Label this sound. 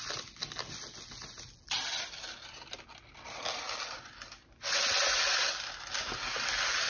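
plastic bag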